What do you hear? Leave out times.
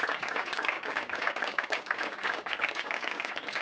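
Audience applauding, dense clapping from many hands that starts suddenly.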